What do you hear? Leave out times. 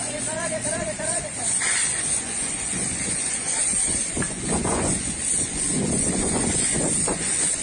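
Car-wash yard sound: people talking over a steady high hiss of water spray.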